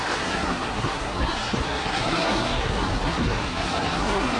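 Gusty wind buffeting the microphone over waves breaking and washing on the rocks, an uneven rushing noise heaviest in the low end.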